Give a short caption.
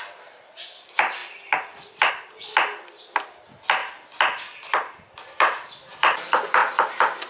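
Chef's knife chopping vegetables (red bell pepper, spring onions, garlic) on a wooden cutting board.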